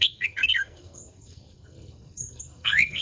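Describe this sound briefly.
Red-whiskered bulbuls singing and calling in rapid, dense runs of short sharp chirps and quick whistled phrases.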